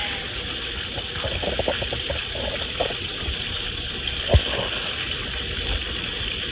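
Battered chicken deep-frying in hot oil: a faint, steady sizzle with scattered small pops. There is a single sharp click about halfway through.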